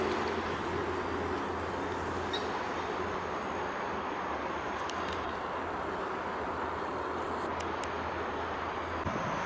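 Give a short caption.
Steady rushing noise of city traffic.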